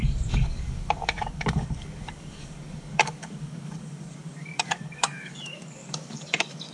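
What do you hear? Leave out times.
Hands working on the ignition coil connectors of a three-cylinder petrol engine, making scattered sharp clicks and plastic knocks, with faint bird chirps in the background.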